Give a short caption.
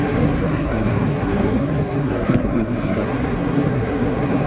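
Honda CBR600RR inline-four engine holding a steady, relaxed cruise.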